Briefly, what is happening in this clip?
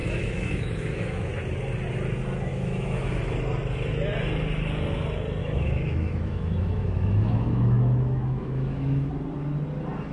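A motor vehicle's engine running.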